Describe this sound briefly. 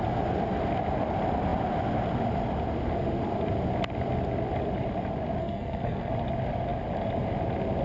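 Steady wind and road noise from a moving bicycle, heard from a camera mounted on the bike.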